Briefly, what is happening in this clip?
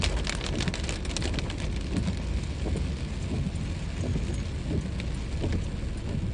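Rain on a moving car, heard from inside the cabin: moderate rain pattering on the roof and windshield with scattered sharper drop hits, over a steady low rumble of tyres on the wet road.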